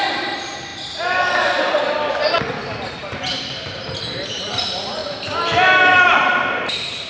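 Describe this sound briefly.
Basketball game sounds in a large gym.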